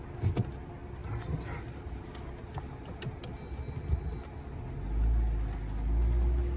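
Jeep driving slowly in four-wheel drive over a rough trail: a steady low engine hum with scattered knocks and rattles, and a deep rumble that swells about five seconds in.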